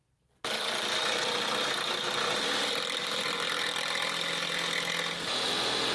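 Jigsaw cutting through a fiberglass box wall. It starts abruptly about half a second in and then runs steadily. The blade is chipping up the fiberglass rather than cutting a clean line.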